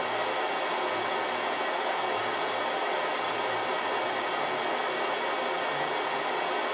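1988 Kirby Heritage II Legend upright vacuum cleaner running, its motor giving a loud, steady whoosh that holds unchanged throughout.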